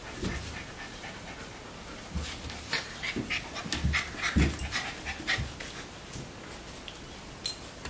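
Four-week-old golden retriever puppies panting as they scuffle in play, with soft thumps and rustling on the fleece blanket, busiest through the middle.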